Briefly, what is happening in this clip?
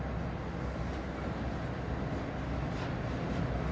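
Korean diesel railcar running on the line: a steady rumble that grows slowly louder.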